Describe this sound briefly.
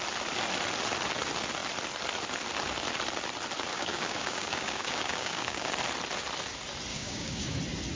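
Heavy rain pouring onto flooded pavement, a steady hiss.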